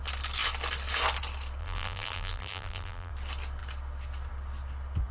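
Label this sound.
plastic wrapper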